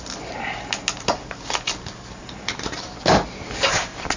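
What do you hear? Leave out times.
Trading cards and packs being handled on a tabletop: faint scattered clicks and rustles.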